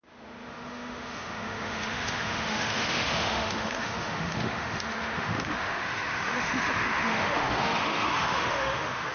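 Road traffic passing close by: cars going past on the road, their tyre and engine noise swelling up and easing off again near the end.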